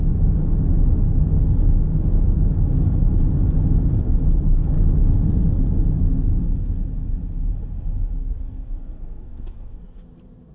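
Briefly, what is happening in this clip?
Car driving along a road, a steady low rumble of tyres and engine.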